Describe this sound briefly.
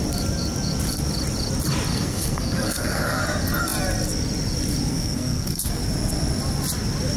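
Outdoor ambience of insects chirping in a steady, evenly pulsed high trill over a low, constant rumble, with a few short faint clicks.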